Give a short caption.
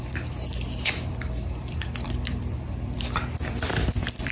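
A Scottish terrier puppy and a West Highland white terrier play-fighting on a bed: scattered soft thuds, scuffles and mouthing snaps of play-biting.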